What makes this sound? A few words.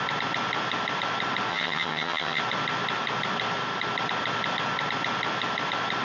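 ticking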